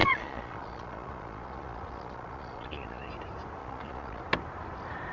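Steady outdoor hiss with faint bird calls, broken by two sharp clicks, one about half a second in and one near the end.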